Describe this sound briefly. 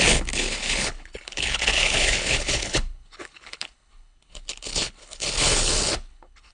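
Velcro (hook-and-loop) circles being peeled one after another off a hook-and-loop board.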